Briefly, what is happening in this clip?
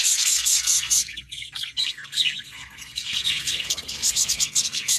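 A flock of budgerigars chattering and warbling, many birds at once in a dense, continuous high-pitched twitter.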